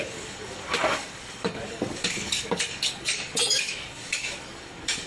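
Butcher's blade striking meat and a chopping block in sharp, irregular knocks mixed with metal clinks, about ten strikes in all, one ringing a little past halfway.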